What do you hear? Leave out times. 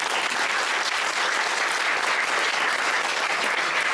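An audience applauding steadily after a talk, a dense, even clapping that starts suddenly.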